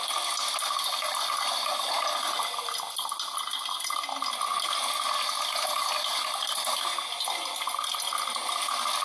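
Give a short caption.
Coffee machine running.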